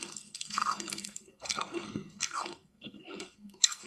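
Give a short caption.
Crushed ice being bitten and chewed, a rapid, irregular run of crisp crunches and crackles.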